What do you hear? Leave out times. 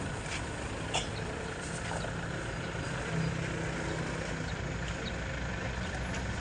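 Steady low rumble of a motor vehicle engine running at idle, with a few light clicks over it.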